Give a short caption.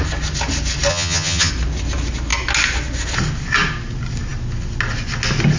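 Toothbrush bristles scrubbing the inside of a Romanian PSL rifle's stamped steel receiver: a faint rubbing in repeated strokes, with a few light clicks of the brush against the metal.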